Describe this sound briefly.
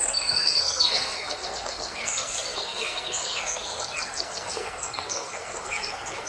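Birdsong over the steady rush of a flowing stream.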